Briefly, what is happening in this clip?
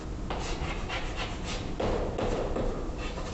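Chalk writing on a blackboard: a series of short scratching strokes and a few sharper taps with brief pauses between them.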